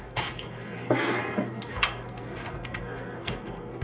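Cabbage being sliced on a stainless-steel mandoline slicer set to its thinnest cut: the head is pushed back and forth across the metal blade in a series of separate scraping strokes.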